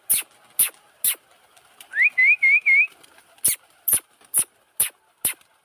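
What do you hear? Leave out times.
Whistled calls to bring pigeons down.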